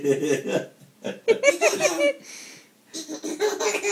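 Baby laughing in three runs of giggles with short pauses between, tickled by a cat licking its toes.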